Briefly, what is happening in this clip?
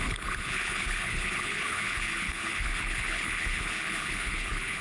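Arctic Cat Sno Pro 500 snowmobile's two-stroke twin running at speed.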